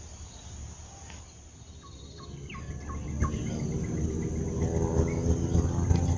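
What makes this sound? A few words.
boat engine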